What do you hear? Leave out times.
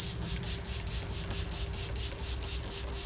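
Outdoor background sound.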